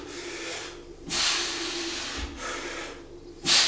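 A man breathing hard in and out under the strain of one-arm kettlebell rows, with three or four long, noisy breaths about a second or so apart.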